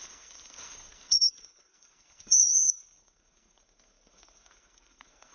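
A gundog whistle blown twice: a short high pip about a second in, then a longer, wavering blast about a second later. It is the signal for the English springer spaniel to turn. Before it, footsteps rustle through dry leaf litter.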